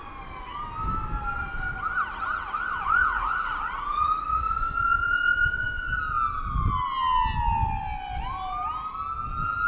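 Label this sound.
siren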